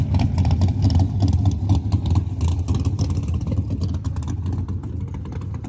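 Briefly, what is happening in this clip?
Modified hot-rod engines rumbling at low speed as the cars cruise past one after another, with a loud, choppy, crackling exhaust note.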